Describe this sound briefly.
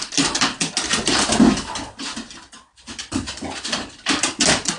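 Two dogs play-fighting on a wooden floor: irregular bursts of scuffling and dog noises as they wrestle and chase, with short pauses between the bouts.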